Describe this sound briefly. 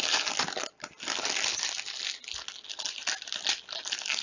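Silver foil wrappers of Topps Chrome trading-card packs being torn open and crumpled by hand: continual crinkling and crackling with a few short pauses.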